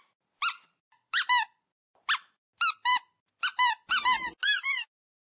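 Dog's squeaky toy squeaked over and over: about a dozen short, high squeaks, some in quick pairs, each rising and then falling in pitch. They come faster and closer together toward the end and stop about four and a half seconds in.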